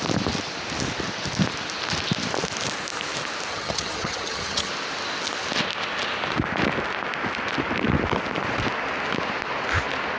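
Steady rain hiss with many scattered sharp taps of falling drops.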